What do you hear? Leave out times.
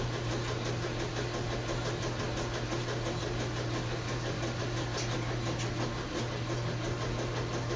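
A machine running with a steady low hum, unchanging throughout, with faint scattered clicks over it.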